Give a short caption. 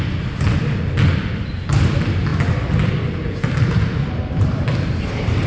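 Basketballs bouncing on a hardwood gym floor, a string of irregular thuds from dribbling throughout, over a steady low rumble of the hall.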